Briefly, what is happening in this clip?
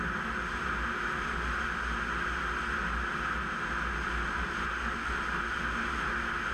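Snowmobile engine running under way at a steady, even pitch.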